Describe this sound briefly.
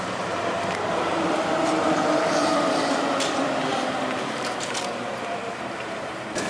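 A ZiU trolleybus passes close.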